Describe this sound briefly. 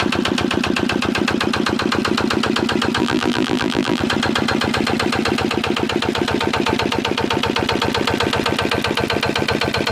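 1965 Lister LD1 single-cylinder diesel engine running steadily, with an even, rapid knock of firing strokes. It runs on a new aftermarket fuel tank and a reconditioned injector.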